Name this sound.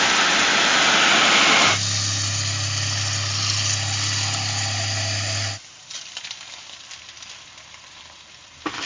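frying pan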